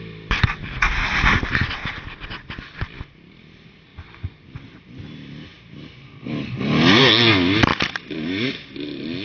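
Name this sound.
dirt bike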